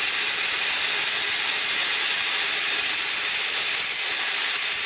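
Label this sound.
angle grinder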